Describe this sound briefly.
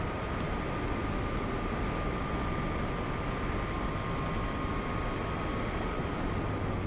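Yamaha MT-09 three-cylinder engine running steadily at road speed, mostly buried under heavy wind rush on the microphone, with a faint steady whine.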